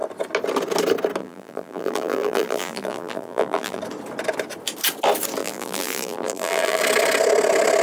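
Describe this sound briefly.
Hand rubbing and sanding on a wooden veneered top, with scattered knocks and taps of the block against the wood.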